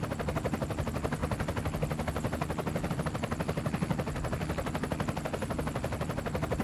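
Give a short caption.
Steady, rapid buzzing of spinning aircraft rotors.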